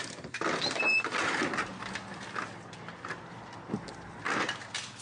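Patio door knob and latch clicking as the door is opened and shut, with a few knocks and bumps.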